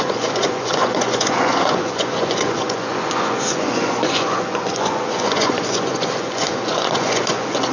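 A small drill bit turned by hand into a wooden popsicle-stick propeller held in a wooden jig, giving irregular scratchy scraping with many light clicks.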